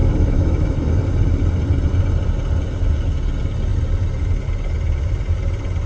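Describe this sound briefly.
Steady low rumble of a car driving at highway speed, engine and road noise heard from inside the cabin by a dashcam.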